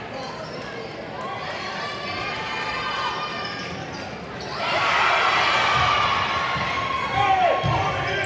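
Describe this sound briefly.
Spectators' voices and shouts in a gymnasium during a basketball game, with the thud of the ball being dribbled on the hardwood court.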